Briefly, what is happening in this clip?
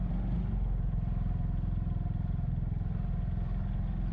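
Motorcycle engine running steadily while riding at low speed, with a faint steady whine above the engine note.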